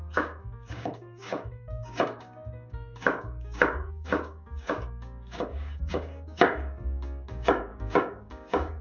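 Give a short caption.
Chef's knife dicing peeled tomatoes on a wooden cutting board.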